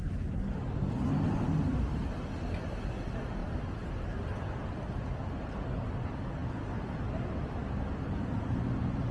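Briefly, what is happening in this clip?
City street traffic: a steady low rumble of cars and buses on the road.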